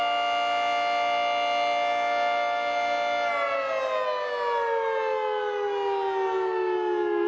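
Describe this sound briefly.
Federal Signal 3T22 three-tone outdoor warning siren sounding in Hi-Lo.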